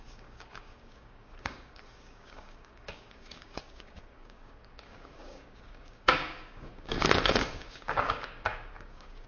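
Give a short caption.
A tarot deck being shuffled by hand.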